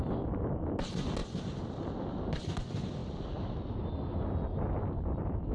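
Aerial fireworks bursting in the sky: four sharp bangs in two close pairs, the second pair about a second and a half after the first, over a steady low rumble.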